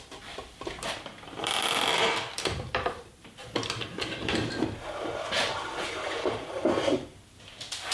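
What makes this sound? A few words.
hand drill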